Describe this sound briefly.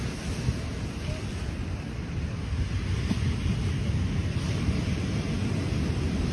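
Wind buffeting the microphone, a rumbling, uneven noise, with surf breaking in the background.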